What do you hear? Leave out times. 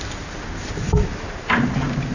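A bundle of willow rods handled on a wooden table.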